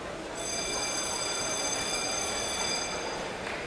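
Underwater hockey referee's underwater buzzer sounding one long, high-pitched tone of nearly three seconds, starting about half a second in. It is heard through an underwater microphone over a steady hiss of pool noise.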